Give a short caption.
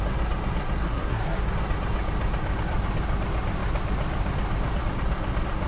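SU46 diesel locomotive's engine running steadily at low power with a heavy low rumble as the locomotive approaches slowly.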